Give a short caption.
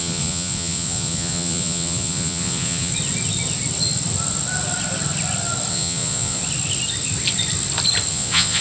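Outdoor ambience.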